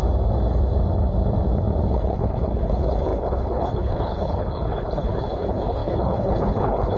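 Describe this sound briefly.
Falcon 9 first stage's nine Merlin 1D engines heard from the ground during ascent: a loud, steady, deep rumble.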